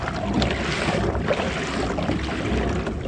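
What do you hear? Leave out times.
Water rushing and lapping against a moving fishing kayak's hull.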